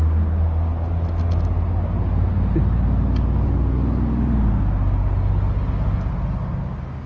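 Motor vehicle traffic on a nearby mountain pass road: a loud, steady low engine hum whose pitch shifts as a vehicle passes about halfway through, fading out near the end.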